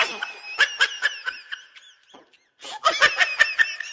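A child laughing in quick bursts, falling quiet about two seconds in, then breaking into another run of laughter near the end.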